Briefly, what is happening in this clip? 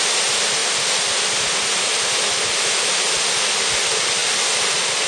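Waterfall rushing steadily as water pours down a cliff half-frozen into huge icicles. The rush shifts slightly in tone a few times.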